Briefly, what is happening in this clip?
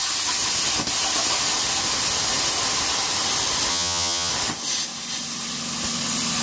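Handheld plasma cutter cutting a large hole through steel car body panel.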